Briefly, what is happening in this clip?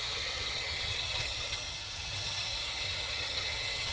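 Harbor Freight dual-action polisher running steadily, buffing the fiberglass side of an RV with a foam pad.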